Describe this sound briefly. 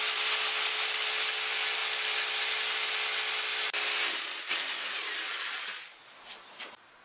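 Electric drill boring anchor holes into the wall for the air conditioner's outdoor-unit brackets: a long steady run of the motor with a held pitch.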